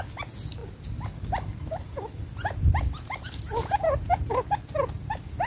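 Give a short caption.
Natal spurfowl feeding at a tree stump: a fast run of soft, faint ticks and taps as they peck at seed.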